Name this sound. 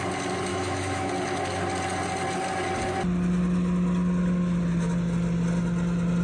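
farm machinery engine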